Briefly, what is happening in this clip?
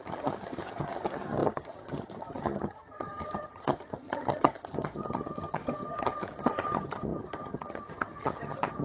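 Horses' hooves beating irregularly on a soft grass track as a group of riders moves along, the rider's own horse close to the microphone.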